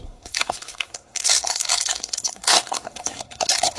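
A trading-card pack wrapper being torn open and crinkled, with cards handled against it: a run of short crackling rustles, the loudest about two-thirds of the way through.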